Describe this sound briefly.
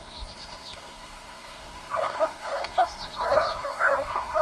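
Distant hare hounds baying in quick, overlapping yelps as they work the scent trail the hare left, with a few short lulls.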